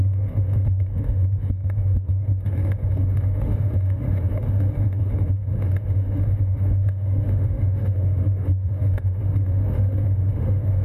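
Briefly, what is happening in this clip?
Steady low rumble of wind and rolling road vibration, picked up by a camera mounted on the seat post of a bicycle riding along a concrete path. It holds an even, loud low hum with no pauses.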